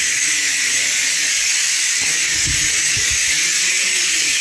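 Steady loud hiss, with a few faint knocks about halfway through.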